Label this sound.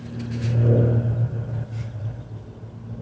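engine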